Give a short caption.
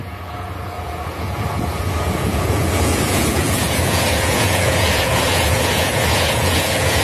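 Frecciarossa high-speed train passing close by at speed.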